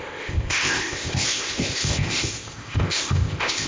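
Fencers' feet thudding and scuffing on a sports-hall floor during a rapier-and-dagger sparring exchange, with a steady rustling noise and a few sharp clicks near the end.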